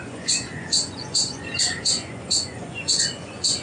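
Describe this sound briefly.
Indian palm squirrel calling.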